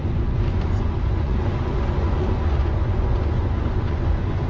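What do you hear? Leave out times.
Steady low rumble of a bicycle ride: wind buffeting the camera's microphone over tyre noise on the path.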